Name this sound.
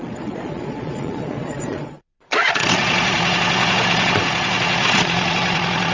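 engine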